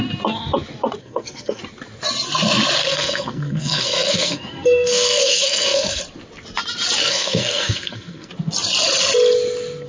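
Liquid streaming into a container in four separate hissing pours of a second or two each, after a quick run of sharp clicks at the start.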